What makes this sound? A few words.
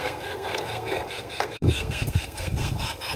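model locomotive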